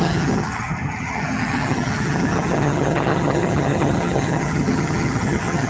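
Electric radiator cooling fans of a 2000 Chevy Impala running over the idle of its 3.8L V6, a loud steady rush of air that grows a little louder about one and a half seconds in. The fans are switching on normally again now that a corroded ground connection has been cleaned.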